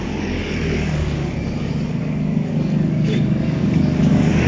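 A Kia Carens 1.8 petrol engine idling steadily, a low hum that grows gradually louder.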